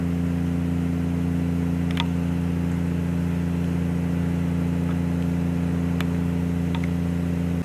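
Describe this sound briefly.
A machine running with a steady low hum.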